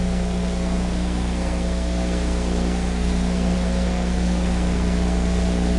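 Steady electrical hum with hiss from an old video recording, with one sharp click shortly after the start.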